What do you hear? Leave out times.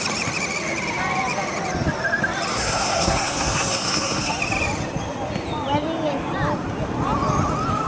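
Traxxas Rustler RC truck's Velineon brushless electric motor whining at a distance, the pitch gliding up and down as the throttle is worked, with the motor system set to Training Mode.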